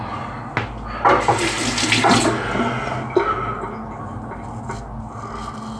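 A water tap runs briefly in a bathroom sink, starting just over a second in and lasting about a second, with a few sharp knocks: a shavette blade being rinsed. Before and after it comes the quiet scrape of the shavette through a week-old stubble.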